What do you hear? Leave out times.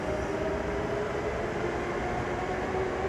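SMRT underground metro train pulling away and gathering speed.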